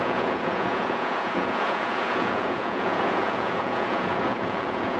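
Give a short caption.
Steady, loud rush of airflow over a hang glider in flight, buffeting the wing-mounted camera's microphone.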